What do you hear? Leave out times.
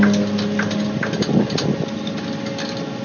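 Scattered light clicks and clanks of hands working around an engine's cooling fan and radiator, with a few sharper knocks and a steady faint hum behind.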